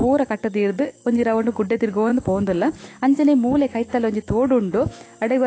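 A woman talking in Tulu, with a steady high-pitched insect drone behind her voice.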